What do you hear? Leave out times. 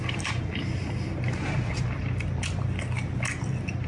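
Mouth sounds of a person chewing a mouthful of rice and curry, with scattered light clicks of a metal fork against the plastic takeaway tray.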